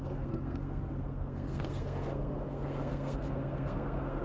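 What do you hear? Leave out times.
Twin-engine cold-water trailer sewer jetter (XtremeFlow 3, 18 GPM at 4,000 PSI) running with a steady engine hum. Over it, a rush of high-pressure water grows slowly louder as the jetting nozzle goes into a 12-inch pipe.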